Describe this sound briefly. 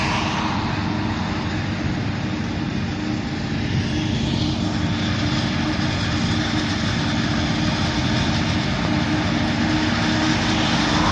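Diesel truck hauling a loaded silage trailer driving past.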